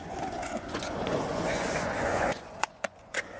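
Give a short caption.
Skateboard wheels rolling on concrete, with sharp clacks of the board hitting the ground now and then.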